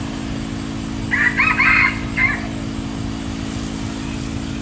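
A rooster crows once, about one and a half seconds in, a call of a little over a second, over a steady hiss of water spraying from a garden hose.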